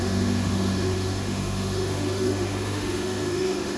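Zamboni ice resurfacer's engine running steadily close by, a constant low, even hum.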